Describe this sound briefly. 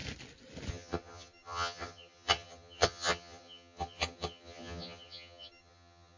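A large knife chopping kohlrabi off its roots and trimming the leaves.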